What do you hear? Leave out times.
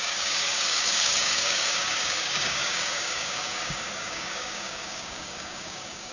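Panela syrup poured into a saucepan of hot, oily toasted corn kernels, sizzling and hissing loudly the moment it hits. The sizzle starts suddenly and slowly dies down, with a few light knocks of a wooden spoon against the pan.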